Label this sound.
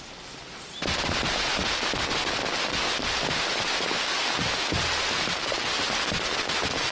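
rain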